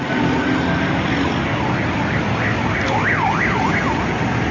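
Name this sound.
bus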